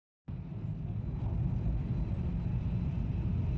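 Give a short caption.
Tohoku Shinkansen (Yamabiko) bullet train running, heard from inside the passenger cabin as a loud, steady low rumble with a faint high steady whine on top.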